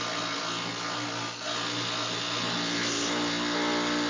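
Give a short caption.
Air-powered needle scaler on its lightest setting, hammering heavy undercoating off a car's steel underbody: a loud, steady buzz that starts abruptly, its pitch shifting a few times as the tool is worked.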